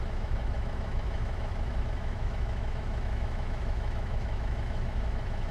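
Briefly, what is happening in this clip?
Vehicle engine idling steadily, a low even rumble.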